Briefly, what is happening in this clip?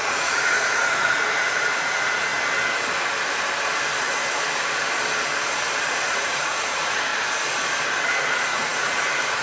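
Handheld hair dryer running steadily to blow-dry wet paint: an even rush of air with a faint steady whine, swelling slightly louder a couple of times.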